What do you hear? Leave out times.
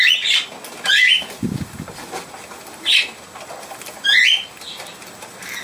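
Aviary birds, budgerigars and cockatiels, calling.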